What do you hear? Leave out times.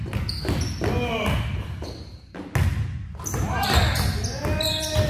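Basketballs dribbled repeatedly on a hard gym floor, the bounces echoing in a large hall.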